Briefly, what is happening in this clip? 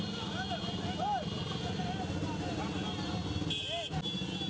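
A mass of motorcycles riding together, engines running, with horns honking on and off and men shouting over them.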